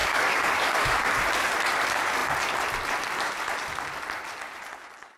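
Audience applauding, a dense patter of many hands clapping that fades out and cuts off to silence near the end.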